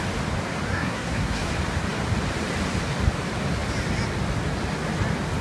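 Small sea waves washing and breaking over a rocky shore, a steady rushing hiss, with wind buffeting the microphone in an uneven low rumble.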